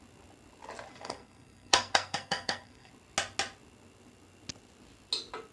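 A spoon clinking and scraping against a bowl of besan batter. There is a short scrape, then a quick run of about five sharp clicks, two more clicks, a single click, and a last scrape near the end.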